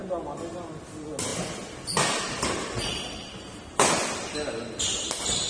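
Badminton rally: several sharp racket strikes on a shuttlecock a second or so apart, the loudest about two and four seconds in.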